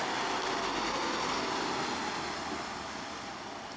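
A road vehicle driving past, its engine and tyre noise loudest about a second in and then fading as it moves away.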